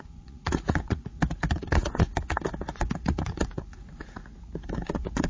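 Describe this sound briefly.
Typing on a computer keyboard.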